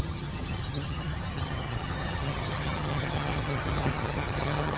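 Great Western Railway Class 802 bi-mode train rolling slowly past along the platform as it arrives, a steady rumble of wheels and running gear. A faint high squeal joins in from about two seconds in.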